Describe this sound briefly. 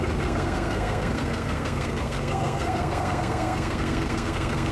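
New Holland 5500 tractor's diesel engine running as it drives through shallow muddy water, its tyres splashing.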